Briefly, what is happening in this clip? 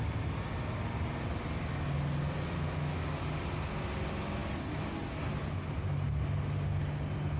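Mercedes-Benz OF-1721 Euro II bus's turbocharged six-cylinder diesel engine running while the bus stands still, its low note swelling and easing several times, with traffic passing.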